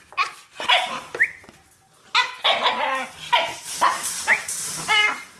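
Basenjis vocalising in a rapid run of a dozen or so short, high-pitched calls, several of them sliding upward in pitch, with a brief lull about one and a half seconds in.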